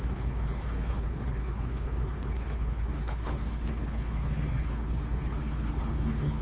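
Steady low rumble of a running motor-vehicle engine, with a few faint clicks near the middle.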